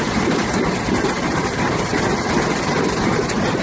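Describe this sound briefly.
Steady machinery din of a motor workshop, a dense rapid clatter of running machines.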